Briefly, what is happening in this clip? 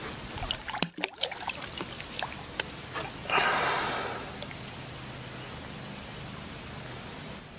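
Steady, high-pitched chirring of an insect chorus.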